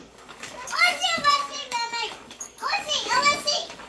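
Young children's high-pitched, excited vocalizing without clear words, in two bursts: about a second in and again about three seconds in.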